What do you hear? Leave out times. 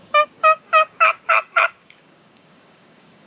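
Turkey yelping.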